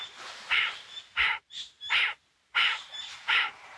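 Kapalbhati breathing: short, forceful exhalations pushed out through the nose in an even rhythm, about one and a half a second, with the inhalations passive between them.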